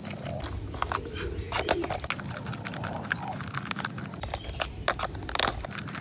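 Small screwdriver turning screws into the plastic underside of a toy bullet train, with irregular clicks and scrapes of plastic being handled; the sharpest clicks come about one and a half seconds in and about five and a half seconds in.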